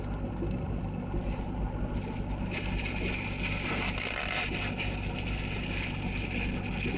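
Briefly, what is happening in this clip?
Steady low hum and trickling water from a home aquarium, broken by scrapes and knocks of handling against the tank.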